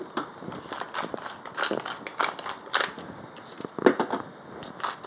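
Hand-twisted salt and pepper grinder grinding onto raw chicken: a run of small, irregular crunching clicks.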